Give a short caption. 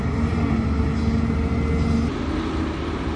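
Diesel engine of a Volvo EC290B excavator running steadily under work.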